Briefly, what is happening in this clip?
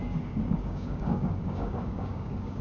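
Stockholm metro train running along the line, heard from inside the carriage: a steady rumble of wheels on rails with a faint steady whine and a few faint clicks.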